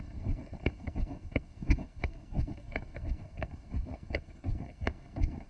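A horse cantering on sand arena footing: a steady rhythm of thudding hoofbeats, a few each second.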